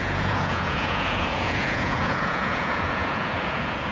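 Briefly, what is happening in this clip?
Alstom NGT DX DD low-floor trams running along street track, mixed with passing car traffic.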